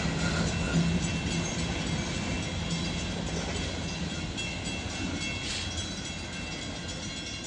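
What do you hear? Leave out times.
Slow freight train moving away down the track, its wheels rumbling on the rails and fading steadily.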